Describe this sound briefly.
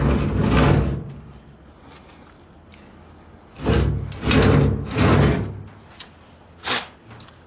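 Loud metal clunks, bangs and clatter as a steel Mustang fuel tank is worked into place against a truck frame, with a few sharp knocks.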